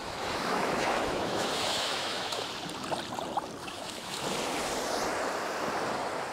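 Small waves breaking and washing up a shingle-and-sand beach, a steady rushing surf that swells and eases, with a few faint clicks partway through.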